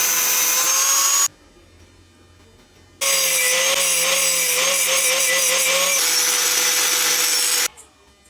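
Angle grinder with a cut-off disc cutting through a steel bicycle frame tube, with a steady whine over the grinding. It cuts for about a second and a half, pauses, then cuts again for about four and a half seconds and stops near the end.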